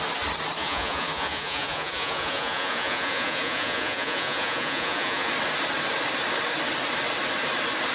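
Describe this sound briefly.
Vacuum cleaner running steadily while it picks up small debris from a hard floor.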